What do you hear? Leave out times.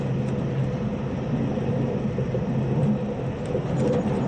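Cabin noise of a JR Hokkaido Lilac limited express electric train running at speed, heard inside the carriage: a steady rumble of wheels on rail with a low hum and a few faint ticks.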